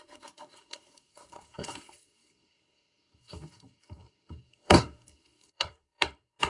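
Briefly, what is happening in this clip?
Hand-tool work at a bench: faint rubbing and handling noises.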